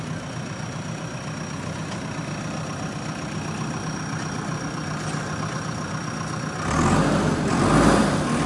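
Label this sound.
backhoe loader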